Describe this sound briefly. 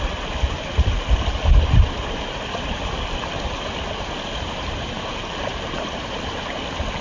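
Aquarium filter water running steadily.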